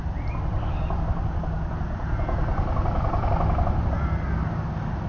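Class 37 diesel locomotive's English Electric V12 engine running under power as it approaches, a deep steady rumble that grows louder about two seconds in.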